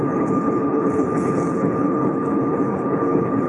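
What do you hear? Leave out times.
Airbus A320 in flight heard inside the cabin: a steady, even roar of engines and airflow, with two steady whining tones riding on it, one higher and one lower.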